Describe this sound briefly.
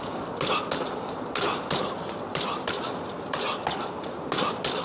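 Fists landing on a hanging heavy punching bag.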